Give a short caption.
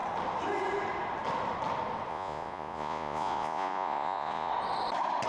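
Racquetball rally in an enclosed court: about a dozen sharp racquet strikes and ball hits off the walls and floor at irregular intervals, each echoing, with a few short shoe squeaks, over a steady hum.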